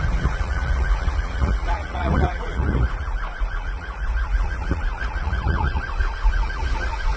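Police siren sounding in a fast, repeating yelp, heard from inside a moving car over the steady rumble of engine and road.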